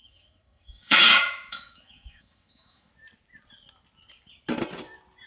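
A steel cake tin set down with a loud metallic clang and brief ringing onto the wire stand in an iron karahi of heated sand, used as an oven. Near the end a steel plate lid clatters down onto the karahi.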